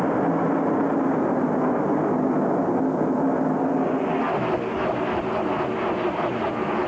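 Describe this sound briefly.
A full field of NASCAR Winston Cup stock cars running their pushrod V8 engines at full throttle after the green flag, a dense wall of engine sound.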